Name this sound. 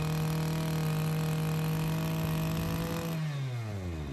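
brush cutter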